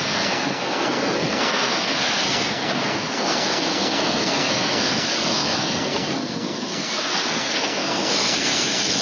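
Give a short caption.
Steady wind buffeting the microphone over the rush of sea water along the hull of a moving passenger boat.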